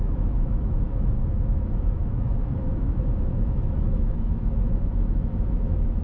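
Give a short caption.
Road noise inside a moving car's cabin: a steady low rumble of tyres and engine.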